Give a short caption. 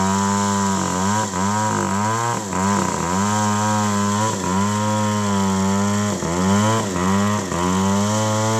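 Two-stroke chainsaw crosscutting felled teak logs. The engine revs up and falls back again and again as the throttle is worked through the cut.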